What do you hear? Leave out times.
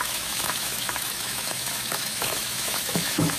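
Sliced mushrooms and anchovies frying in oil in a nonstick frying pan, a steady sizzle.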